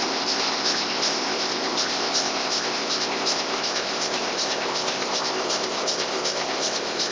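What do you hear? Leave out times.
W&D high-speed envelope making machine running steadily.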